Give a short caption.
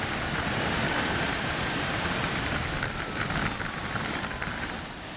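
Engine of a radio-controlled model jet heard close from a camera on board, a very high whine with a hiss, its pitch falling and rising several times as the throttle changes while the model taxis.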